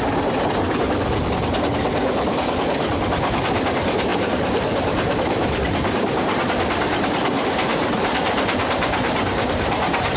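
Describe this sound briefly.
Narrow-gauge steam train running, heard from a carriage window: steady clatter of wheels on rail.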